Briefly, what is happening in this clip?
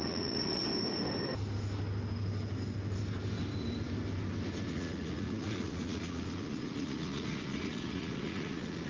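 Freight train passing on a curve.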